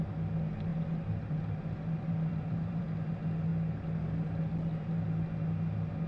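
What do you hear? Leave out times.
John Deere tractor's diesel engine running steadily as it plows snow, heard from inside the closed cab.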